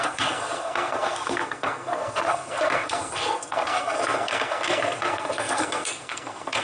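Small white plastic modular switches being handled and set down on a tabletop, with many light clicks and knocks of plastic and the rub of wires dragging.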